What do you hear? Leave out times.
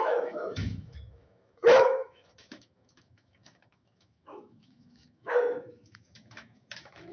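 Pit-bull-type dog barking loudly at close range in a shelter kennel.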